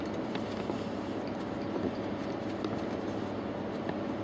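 Light metallic clicks and handling noise from gloved hands working the nuts and bolts on a reciprocating pump's head, with one sharper click near three seconds in, over a steady faint hiss.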